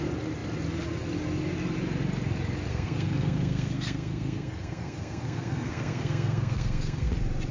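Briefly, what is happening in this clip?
Low, steady rumble of a motor vehicle's engine running, swelling and easing a couple of times.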